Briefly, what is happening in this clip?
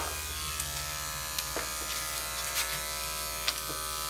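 Corded electric dog-grooming clipper running steadily as it trims the hair on a small dog's paws and legs.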